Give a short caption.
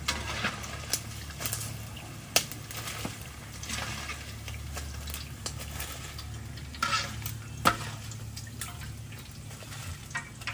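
Chicken feet deep-frying in a wok of hot oil, bubbling and sizzling, with several sharp clinks of a wire-mesh strainer against the metal wok as the pieces are scooped out.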